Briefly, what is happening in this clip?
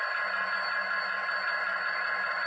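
Sound-equipped HO scale model of an SDL39 diesel locomotive, its sound decoder playing a steady diesel engine sound while the train rolls slowly along the track.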